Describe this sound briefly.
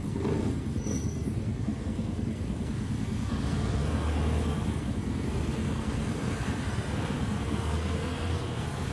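Vehicle engine and road traffic noise from a moving ride.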